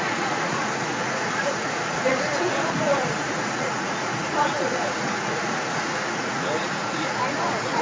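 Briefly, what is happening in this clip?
Busy city street ambience: many people talking at once over steady traffic noise.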